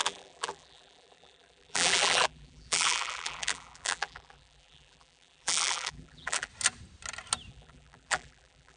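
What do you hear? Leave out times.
About eleven single gunshots from scoped rifles and a handgun fired off a bench rest.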